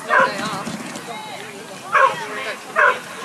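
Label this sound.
dog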